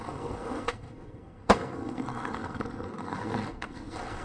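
Skateboard ollie down a stair set: wheels rolling over pavement, a pop of the tail about a second in, a short silence in the air, then a loud slam as the board lands, and the wheels rolling on over the tiles.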